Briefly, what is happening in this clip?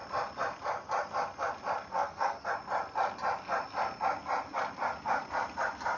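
Sound-equipped H0n3 model of a Colorado & Southern Mogul steam locomotive.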